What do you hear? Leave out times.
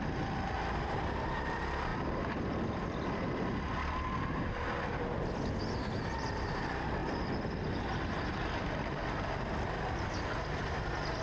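Go-kart engine heard from the driver's seat, running hard with a dense low rumble, its pitch repeatedly rising and falling as the kart speeds up and slows.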